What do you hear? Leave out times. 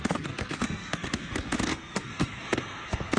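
Fireworks display.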